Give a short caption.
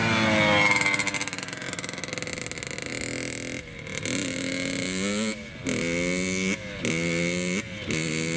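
Small dirt bike's engine revving as it rides past and away.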